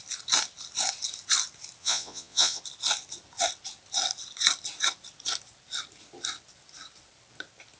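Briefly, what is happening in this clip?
A frozen pink bath sponge being bitten and chewed.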